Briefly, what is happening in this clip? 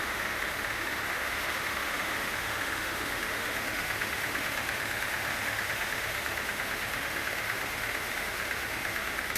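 Band sawmill running steadily: a continuous, unchanging machine drone with no pauses or distinct knocks.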